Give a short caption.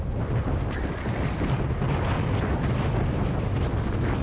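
Downhill mountain bike running fast over a dirt and rock trail: heavy wind buffeting on the rider's camera microphone, tyre rumble, and frequent rattling knocks from the bike over the rough ground.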